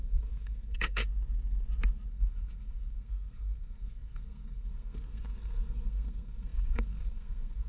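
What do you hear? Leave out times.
Steady low rumble of a Onewheel XR+ electric board riding over a dirt trail, its tyre rolling on the ground with wind on the microphone, broken by a few sharp clicks.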